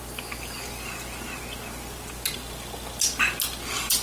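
Low steady room hum, then a few small clicks and mouth sounds in the last second and a half as a shot of tequila is sipped and tasted.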